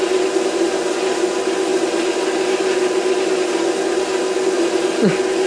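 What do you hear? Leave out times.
Van de Graaff generator running: its electric motor driving the charging belt gives a steady hum with one constant tone over an even rushing noise.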